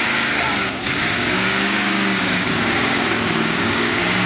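Competition pulling truck's engine running loud and steady, with a brief dip about a second in. Voices of onlookers underneath.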